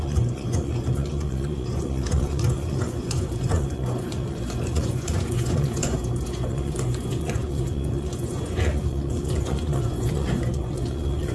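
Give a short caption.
Wire whisk stirring thick wheat flour cake batter in a glass bowl: faint wet squishing with scattered light clicks of the wires against the glass, over a low steady hum.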